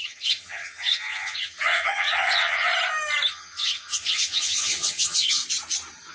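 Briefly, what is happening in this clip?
A flock of caged budgerigars chattering and chirping continuously.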